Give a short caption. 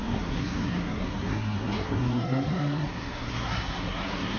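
Road traffic.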